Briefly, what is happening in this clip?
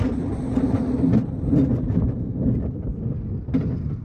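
Roller coaster car running along its steel track, a rumbling rattle with a few sharp clacks.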